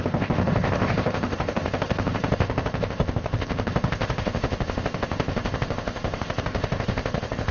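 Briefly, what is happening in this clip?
An engine running steadily with a rapid, even pulsing beat.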